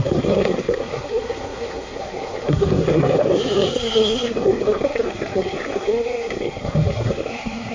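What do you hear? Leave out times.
Scuba diver breathing through an open-circuit regulator underwater.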